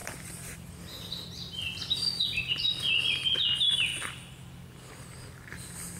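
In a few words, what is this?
bird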